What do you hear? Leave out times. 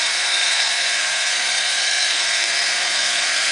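Optimum BF20L mill-drill, converted to CNC, running its spindle while an end mill cuts pockets in an aluminium bar: a steady, even machine whine.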